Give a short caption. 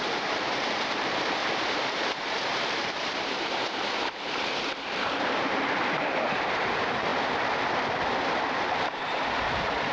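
Creek water rushing steadily over rocks and spilling into a rock pool.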